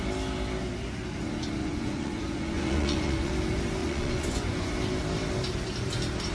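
Steady rumble of road traffic with an engine humming, and a few faint ticks.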